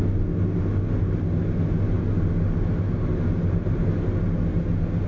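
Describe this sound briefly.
Steady low drone of road and engine noise heard from inside a car cabin while driving on a motorway.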